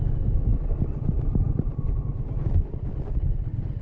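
Indian Challenger's V-twin engine running with a steady low rumble as the motorcycle rides along a rough dirt track. A few short dull knocks come between one and two seconds in.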